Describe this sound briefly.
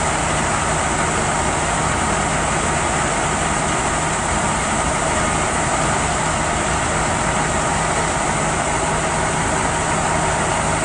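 Balkar B-525 combine harvester running steadily as it unloads paddy grain through its unloading auger, an even, unbroken machine drone with steady hum tones.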